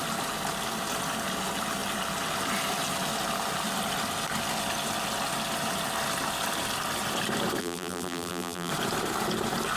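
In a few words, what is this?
whirlpool water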